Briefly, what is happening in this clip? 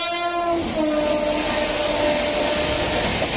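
WAP-7 electric locomotive sounding one long horn blast as it approaches at speed.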